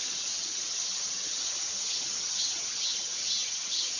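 A steady, high-pitched chorus of insects chirring in the woodland.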